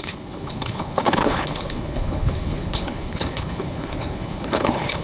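Scattered clicks and rustles of a small cardboard box being cut open and handled with a plastic box cutter, the sharpest clicks about a second apart.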